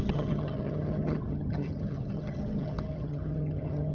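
Boat engine idling: a steady low hum, with a few faint clicks and knocks.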